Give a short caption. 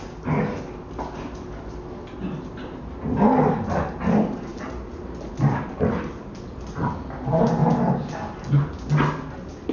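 An Airedale terrier and a dachshund playing, with short yips and barks in bursts.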